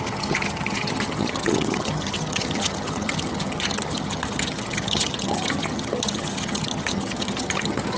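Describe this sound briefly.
Steady rain falling on a wet paved street.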